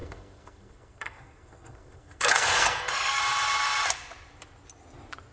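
Cordless power driver spinning out a small 10 mm bolt from a transmission case: one motor run of about two seconds, whining as it speeds up and then holding steady, about halfway through. A few light metal clicks come before it.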